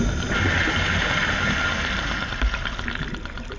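Dolphin echolocation clicks recorded underwater: fast, dense trains of clicks over a hiss of water, with one louder click a little past halfway.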